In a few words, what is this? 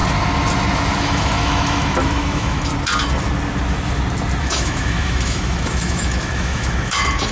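diesel engine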